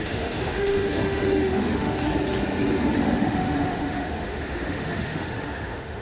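Eastern Railway EMU local train passing close by: a steady rumble with sharp wheel clicks over the first couple of seconds and a humming tone in the middle. It fades near the end as the rear driving coach goes past.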